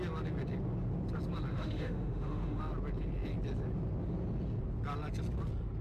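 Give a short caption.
Loud steady low rumble of road and engine noise inside a moving car's cabin, with people talking over it.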